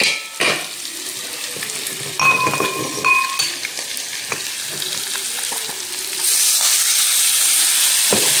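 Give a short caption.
Broiler chicken pieces sizzling as they fry in a wok, with a spoon stirring and scraping against the pan and a few sharp clicks.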